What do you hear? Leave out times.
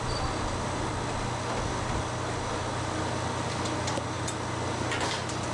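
Steady background din of a busy street-food stall.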